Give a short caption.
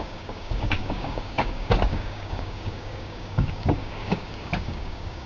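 Handling noise from a handheld camera moving around a small caravan interior.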